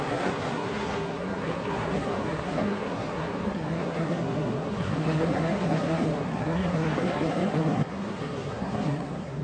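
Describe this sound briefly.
Multi-engine outboard boats running at speed through choppy water, a steady engine drone swelling and easing as each boat passes, under the rush of waves and spray and wind on the microphone.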